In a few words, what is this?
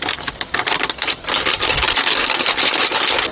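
water splashing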